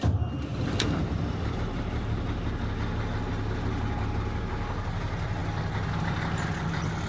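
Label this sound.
diesel engine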